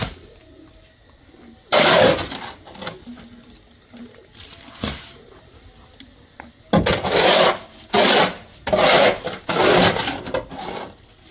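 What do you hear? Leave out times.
A shovel scraping and spreading wet concrete in a channel.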